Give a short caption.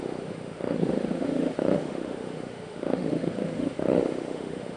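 Domestic cat purring steadily and close up.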